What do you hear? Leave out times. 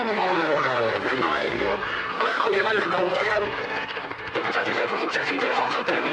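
CB radio receiver playing long-distance skip: several distant stations talking over one another, garbled and warbling so no words come through.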